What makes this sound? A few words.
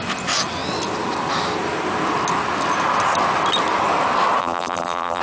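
dog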